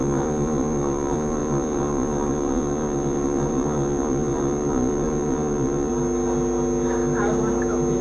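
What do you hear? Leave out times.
Steady electrical mains hum.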